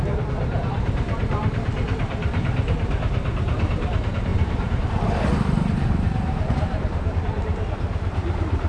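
Street traffic with motor vehicle engines running, and a motorcycle passing close about five and a half seconds in. Voices of passers-by chatter in the background.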